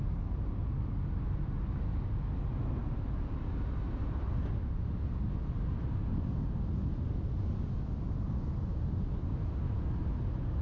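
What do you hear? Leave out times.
Steady low rumbling noise of a moving vehicle.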